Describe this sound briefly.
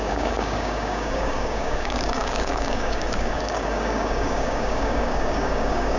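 Water at a rolling boil in a pot with a seafood stock pack.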